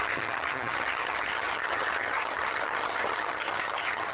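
Audience applauding, with a dense patter of many hands clapping that slowly fades toward the end.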